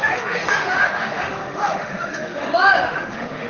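Spectator crowd shouting and chattering, many voices overlapping, with a louder shout about three seconds in.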